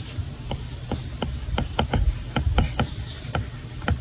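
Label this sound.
tablet tapping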